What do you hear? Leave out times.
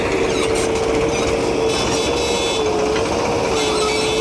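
Diesel engines of a farm tractor and a JCB backhoe loader running at close range while the backhoe loads soil into the tractor's trolley. A steady drone that dips slightly in pitch now and then.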